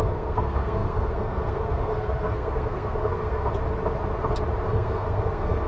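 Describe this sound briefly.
Road noise from a Tesla Model 3 Performance, an electric car, driving at steady speed on a paved mountain road: a steady low rumble of tyres on asphalt with a faint even hum.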